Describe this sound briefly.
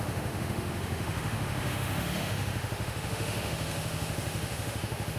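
A vehicle engine idling steadily, with a low, fast, even pulse.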